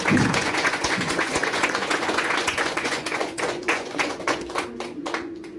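Audience clapping in applause, thinning to a few scattered claps and dying out near the end.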